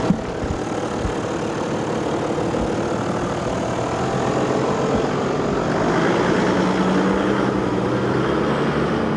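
A Toyota four-wheel-drive's engine idling and moving off slowly close by, a steady low hum whose note lifts a little and gets slightly louder in the second half.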